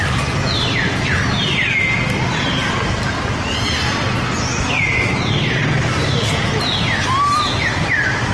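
A quick run of high, downward-sweeping animal calls, about two a second, over a steady low outdoor background.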